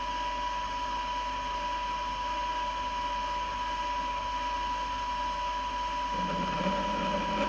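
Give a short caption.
Band saw running with a steady whine.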